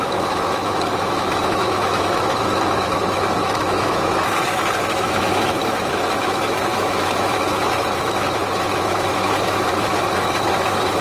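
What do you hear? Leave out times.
Drill press running steadily, its bit drilling into a steel part clamped in a vise.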